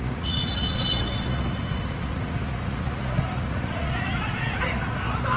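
A referee's whistle blown once, a short shrill blast about half a second in, signalling the kick-off, over a steady low rumble of open-stadium noise. Players shout on the pitch near the end.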